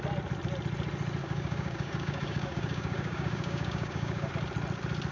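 Honda GX200 single-cylinder engine on a Yerf-Dog go-kart idling steadily.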